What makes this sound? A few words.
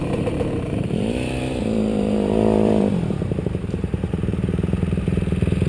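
dirt bike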